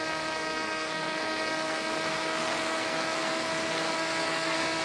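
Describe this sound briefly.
FX-61 flying wing's electric motor and propeller running at a steady cruise throttle, heard from the camera on the airframe: a steady buzzing hum that drifts only slightly in pitch, over a constant rush of air.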